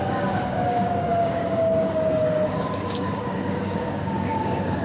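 Shanghai Metro Line 3 train braking into a station: the electric traction drive whines with a slowly falling pitch, over a steady rumble of the car running on the rails.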